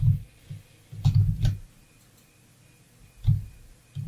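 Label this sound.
computer mouse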